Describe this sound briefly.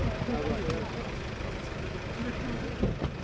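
Voices of people talking around a car, over the low rumble of its engine.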